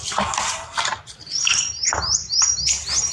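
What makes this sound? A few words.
bird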